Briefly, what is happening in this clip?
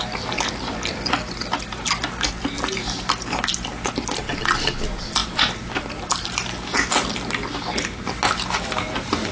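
Close-up chewing of tender deep-fried chicken leg meat, with many small wet mouth clicks.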